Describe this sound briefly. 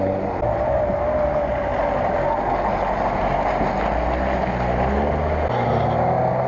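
Lada Niva 4x4 engines revving up and down over and over as the cars churn through deep mud, with mud and water splashing.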